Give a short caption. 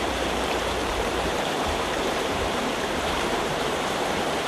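A small stream rushing over shallow riffles.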